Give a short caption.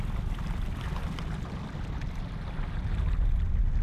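A small outboard motor pushes an inflatable dinghy along at a steady speed, a loud, steady low rumble, with wind buffeting the microphone.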